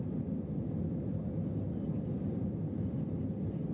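Airbus A319 jet engines and airflow heard inside the passenger cabin during the climb after takeoff: a steady, deep rumble.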